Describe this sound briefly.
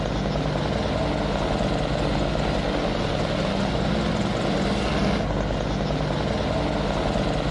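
Several AH-64 Apache attack helicopters flying low on approach to land, their rotors and engines making a loud, steady drone.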